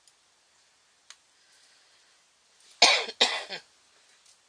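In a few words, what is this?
cough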